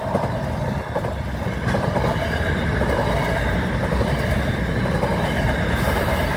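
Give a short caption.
Container wagons of a freight train rolling past close by: a steady, loud rumble and clatter of steel wheels on the rails, with a few brief sharp metallic noises along the way.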